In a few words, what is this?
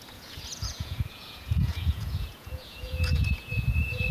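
birds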